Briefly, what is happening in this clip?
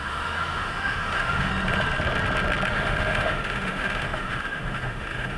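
Suzuki Burgman 650 maxi-scooter's parallel-twin engine running on the road, with road and wind noise.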